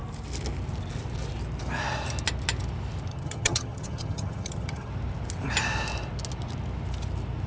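Wire being handled and wrapped around a truck's exhaust pipe: scattered light metallic clicks and short scraping rustles. A steady low rumble runs in the background.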